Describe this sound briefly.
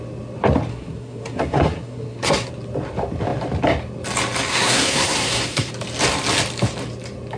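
Rustling and crinkling of a bag being rummaged through, broken by scattered knocks and taps as things inside are handled.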